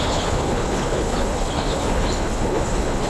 stromboli, ginostra - evening birds
evening ambience, autumn on stromboli
Lipari ME, Italy